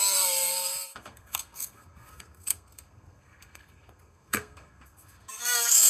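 Dremel rotary tool with a cutoff wheel whining steadily as it cuts a vent hole through the metal diamond-plate camper wall, then stopping sharply about a second in. Quieter handling follows, with scattered clicks and one sharp click. Near the end the Dremel starts again, its whine rising in pitch as it spins up and bites into the metal.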